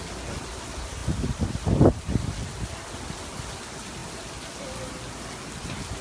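Heavy hurricane rain pouring steadily onto pavement and parked cars. A short, louder low rumble comes about two seconds in.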